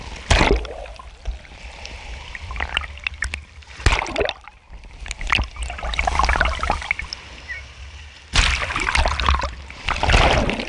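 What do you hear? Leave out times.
Small sea waves washing over a camera held at the waterline, at times briefly swamping it.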